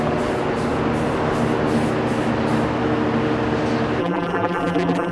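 A 42-inch Canarm Catalyst ceiling fan coasting down after being switched off, its blades swishing about three times a second, the swishes fading. A steady hiss and a low hum run underneath.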